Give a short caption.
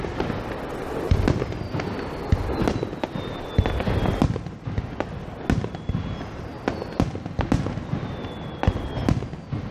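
Japanese aerial firework shells bursting in quick succession.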